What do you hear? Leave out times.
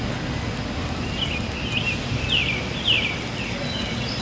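Outdoor ambience: a steady low rumble of breeze.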